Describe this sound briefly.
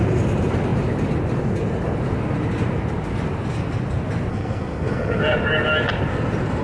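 Freight cars, covered hoppers and tank cars, rolling slowly past at close range: a steady rumble of steel wheels on the rails with a few sharp clanks.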